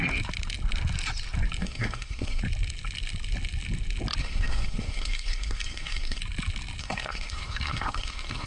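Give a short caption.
Water moving and gurgling around an underwater camera, with scattered sharp clicks and knocks.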